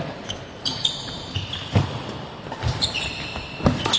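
Badminton rally: rackets hitting the shuttlecock in sharp cracks about once a second, with short high squeaks from shoes on the court in between.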